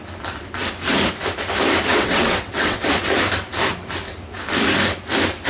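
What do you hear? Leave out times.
Short, irregular rubbing and rustling noises from a person moving barefoot on an inflatable rubber balance disc, with no steady rhythm.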